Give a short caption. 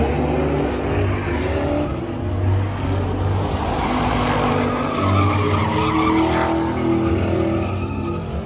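Pickup truck doing a burnout and donuts: the engine revs hard, its pitch rising and falling again and again, while the rear tires spin and squeal on the asphalt.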